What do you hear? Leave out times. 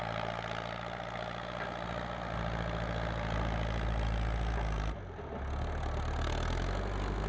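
Ford 6600 tractor's diesel engine running under load while pulling a disc plough through dry soil.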